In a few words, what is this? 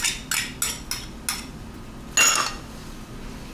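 spoon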